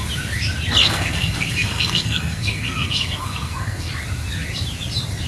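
Young kampung (village) chickens peeping and chirping in many short, high calls, with one louder call about a second in.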